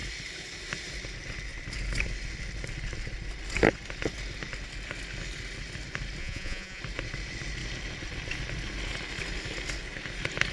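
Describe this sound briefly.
Drift trike rolling and sliding downhill on asphalt.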